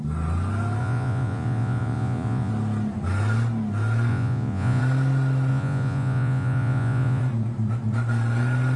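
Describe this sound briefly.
A motor vehicle's engine working hard through mud, running at a steady pitch that dips and climbs again a few times.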